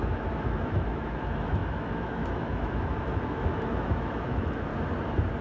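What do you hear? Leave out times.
Airport Railroad all-stop commuter train running steadily, with a continuous rumble of wheels on rail and a faint whine from the traction motors.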